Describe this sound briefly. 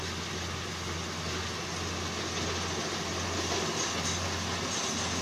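GY4LZ-1.0 tracked combine harvester running steadily while harvesting wheat, a low engine hum with machinery noise above it, growing gradually louder as it drives closer.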